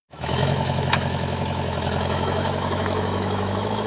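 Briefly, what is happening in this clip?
JCB 3DX backhoe loader's diesel engine working under load, its pitch rising and falling again and again as the front bucket pushes and levels soil, with a few sharp knocks.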